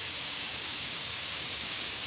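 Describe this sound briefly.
Steady high-pitched hiss of outdoor ambience.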